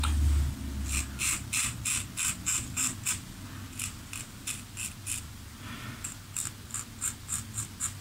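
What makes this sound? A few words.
safety razor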